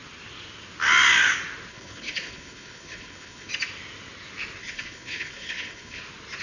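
Bird calls: one loud, harsh call about half a second long nearly a second in, followed by a string of short, fainter calls every half second or so.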